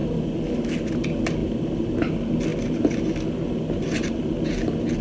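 Chunks of homemade cornstarch-and-water crunching and crumbling: short dry crackly crunches that come irregularly, several a second at times, over a steady low hum.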